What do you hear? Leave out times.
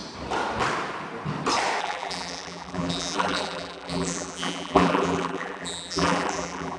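Squash rally.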